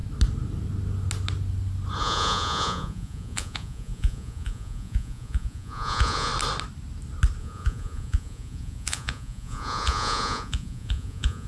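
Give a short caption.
A person breathing close to the microphone.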